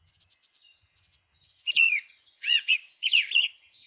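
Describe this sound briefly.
Grey-winged blackbird singing.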